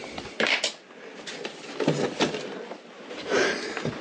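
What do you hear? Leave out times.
Rummaging through a heap of junk: cardboard boxes, paper and plastic items rustling, shifting and clattering in several bursts.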